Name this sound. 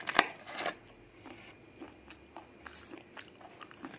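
crunchy food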